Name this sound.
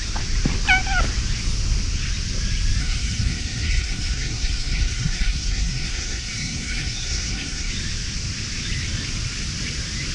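cat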